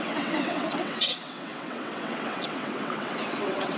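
Baby macaques giving a few short, high-pitched squeaks, the loudest about a second in and another near the end.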